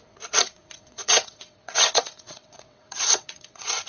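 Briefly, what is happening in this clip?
Knife blade slicing through corrugated cardboard.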